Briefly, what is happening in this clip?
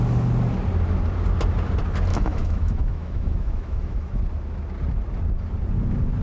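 1959 Chevrolet Biscayne's original 283 two-barrel V8 running while the car drives, heard from inside the cabin.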